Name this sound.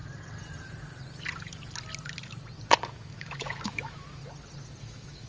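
water splashing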